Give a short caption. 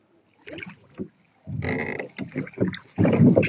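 Small rowboat being handled on the water.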